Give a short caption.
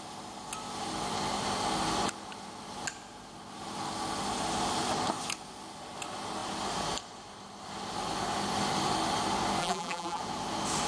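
Labeling machine for round tins running with a steady mechanical hum.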